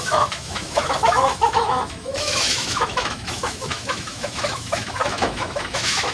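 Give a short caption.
Chickens clucking while they feed on scattered pellets, in two long stretches, with a few short rustling noises in between.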